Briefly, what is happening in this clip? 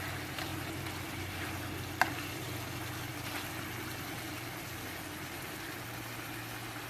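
Chicken and oyster mushrooms simmering and sizzling in soy sauce in a pan, a steady bubbling hiss. A few sharp knocks of the ladle against the pan.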